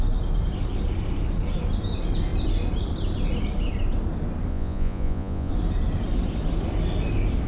Niévroz, Rue Henri Jomain, blackbird
Niévroz, France, 30 April